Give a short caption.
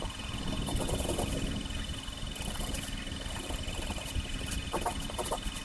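Wooden graphite pencil scratching on paper in short, irregular strokes.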